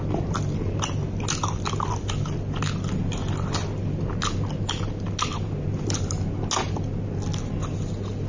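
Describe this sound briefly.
A person chewing and biting pieces of chicken curry eaten by hand.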